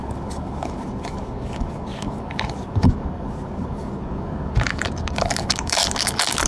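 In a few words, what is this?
foil wrapper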